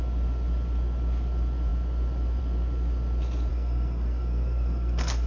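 Steady low rumble of room noise, with one sharp camera shutter click a little after five seconds in, from a Canon EOS 5D Mark III DSLR firing a shot.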